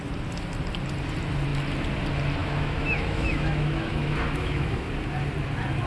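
Kitten eating wet cat food from a plate, with faint small clicks of chewing over a steady low hum. A few short high chirps come about three seconds in and again near the end.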